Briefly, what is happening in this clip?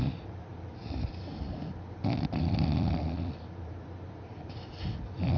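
A person in deep sleep snoring very loudly.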